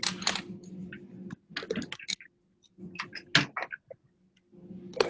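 Short, quick scratchy strokes of colouring and drawing on paper, in four or five clusters. Heard through a video call, the sound drops out to dead silence between the clusters.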